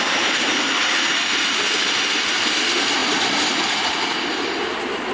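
Steam hissing loudly and steadily from a miniature live-steam locomotive, fading away near the end.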